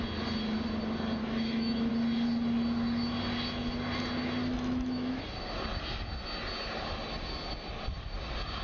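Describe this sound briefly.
Boeing 767 jet engines running at low power as the airliner taxis, a loud steady rush with a high whine.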